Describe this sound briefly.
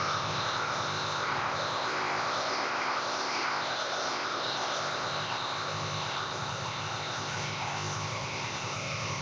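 Pneumatic random orbital sander with dust extraction, running steadily as it sands a solid surface countertop, over a constant low hum.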